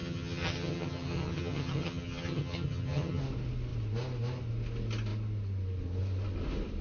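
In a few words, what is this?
race car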